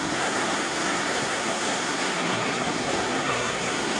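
Steady hiss of a TIG welding arc on an automatic stainless cylinder seam welder, running without a break during the weld.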